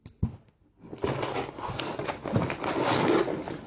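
Packaging rustling and crinkling as hands rummage in a cardboard shipping box, after a couple of light taps near the start.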